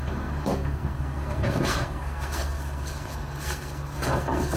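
Kitchen handling sounds: a sharp knock a little under a second in, then softer clatter and rustling twice more, over a steady low hum.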